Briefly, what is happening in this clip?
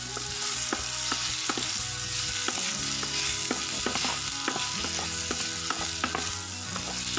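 Mee sua wheat noodles, carrots and shiitake mushrooms sizzling in hot oil in a pan as they are stir-fried with a wooden spatula.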